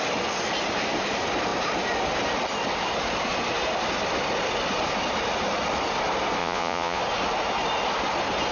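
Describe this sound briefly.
A long freight train of loaded container wagons passing at speed on an Indian Railways main line: a steady, unbroken rush of steel wheels on rail.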